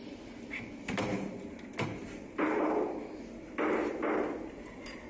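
Teak wood cabinet doors being handled: a string of short knocks and clicks from the doors and their metal bolt latches, with two longer scraping sounds in the middle as the doors are moved.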